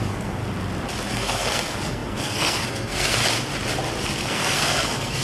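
Bubble wrap rustling and crinkling in uneven surges as hands pull it off a pot, over a low steady hum.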